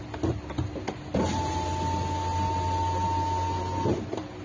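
Seat Leon Mk3 electric window motor lowering the door glass in one steady run of about three seconds, with a constant whine and a low hum, stopping suddenly. A few clicks of the window switch come before the motor starts. The switch still has a fault and works only intermittently.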